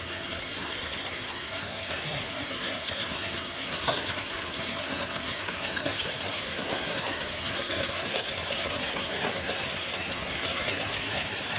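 Belt-driven rope-making machine running: a steady mechanical whir and rattle with small scattered ticks, growing a little louder about a third of the way in.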